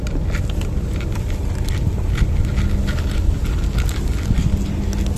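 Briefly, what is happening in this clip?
Cats crunching dry kibble from a bowl: an irregular run of small crisp crunches and clicks.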